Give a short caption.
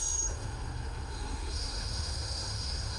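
KiHa 40-series diesel railcar pulling in and braking to a stop, with a steady high-pitched squeal over the rumble of the wheels.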